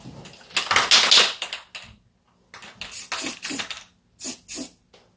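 Clicks, light knocks and a scraping rustle as parts and tools are handled while fitting a hatch strut. The scrape about half a second in is the loudest, followed by a string of short clicks and taps.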